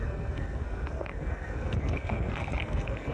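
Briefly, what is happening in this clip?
Hurricane-force wind blowing hard and buffeting the phone's microphone, with a high, thin whistle that wavers up and down on and off, over the rush of floodwater.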